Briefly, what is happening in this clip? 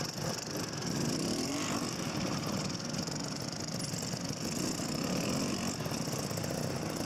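Several trials motorcycle engines running and blipping the throttle as the bikes climb rock ledges. The revs rise and fall.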